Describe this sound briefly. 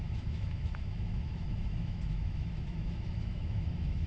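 Škoda EJ575 electric multiple unit running on the line, heard from inside the carriage.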